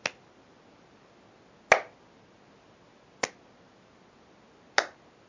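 Hand claps, four sharp single claps about a second and a half apart, the second one the loudest, one clap at each turn of a standing torso-rotation exercise.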